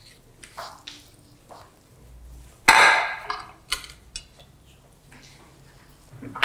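Sharp knocks of kitchenware on a worktop: one loud knock about two and a half seconds in, then two more close together near the end, with faint small clicks between.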